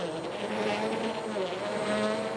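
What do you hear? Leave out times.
Bissell upright vacuum cleaner running on a rug, a steady motor whine whose pitch dips briefly a couple of times as it is pushed along.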